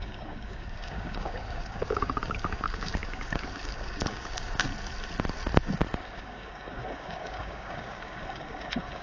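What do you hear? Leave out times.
Underwater ambience picked up by a camera beneath the surface: a muffled, steady watery hiss with scattered sharp clicks and crackles.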